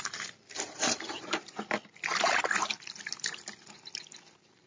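Irregular splashes and drips of water at a wire-mesh keepnet sitting in a shallow ditch, with caught climbing perch inside it.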